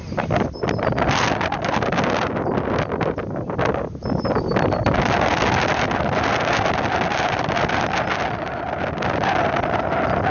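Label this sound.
wind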